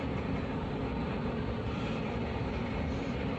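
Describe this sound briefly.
Hurricane simulator booth's blower driving wind at roughly 60 to 75 mph: a loud, steady rush of air, heaviest in the low end, where the gusts batter the microphone.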